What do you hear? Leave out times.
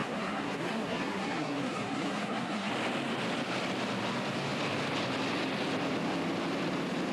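A pack of stock race cars running at speed around a short oval track, their engines making a loud, continuous drone that swells and fades in pitch as the cars come past and move away.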